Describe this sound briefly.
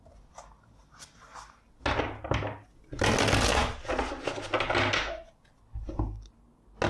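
A deck of tarot cards shuffled by hand.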